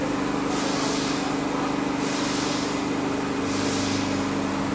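Steady machine hum with a hiss that swells and fades about every second and a half.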